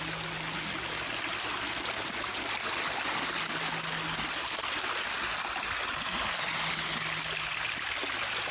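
Shallow sea water washing and trickling over rocks at the shoreline, a steady watery wash that swells a little midway.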